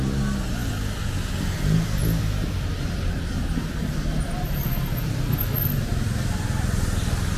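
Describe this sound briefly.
Road traffic: cars driving past close by, a steady low rumble.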